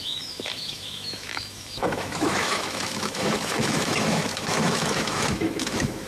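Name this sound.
wooden boards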